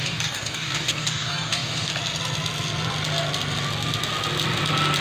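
Electric arc welding on steel: the arc crackles and sputters irregularly over a steady low hum.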